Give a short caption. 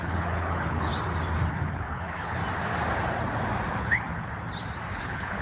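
Small birds chirping.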